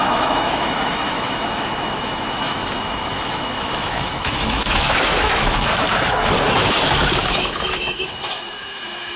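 Car crash heard from a dash cam inside the car: steady road noise, then two loud, harsh bursts of impact and scraping noise about four and a half and six and a half seconds in.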